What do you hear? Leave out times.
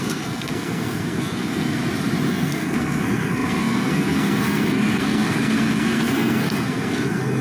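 A motor vehicle passing by.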